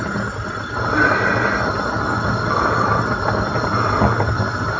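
A steel pot of pasta water at a rolling boil on a gas burner, a steady bubbling hiss, along with someone blowing on a hot spoonful of pasta to cool it.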